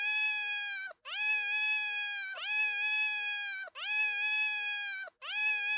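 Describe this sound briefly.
A cat's meow.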